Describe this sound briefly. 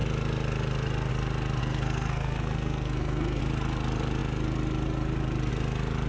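Small walk-behind power tiller's engine running steadily at an even pitch as the machine churns through a flooded rice paddy.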